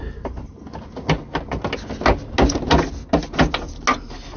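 Plastic wire connectors being worked loose and pulled out of the control board of a Truma Combi 4E heater: a run of irregular small clicks and knocks.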